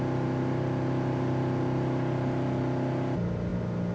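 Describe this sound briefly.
Motorboat engine running steadily at cruising speed as the boat runs across open water.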